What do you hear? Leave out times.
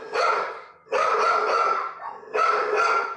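Pit bull barking repeatedly.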